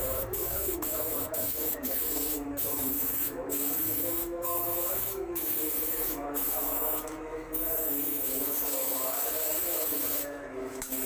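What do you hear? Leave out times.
Aerosol can of film activator hissing in long sprays broken by short pauses, sprayed over carbon-fibre water-transfer film floating on water. This is the activation step that softens the film's ink for dipping.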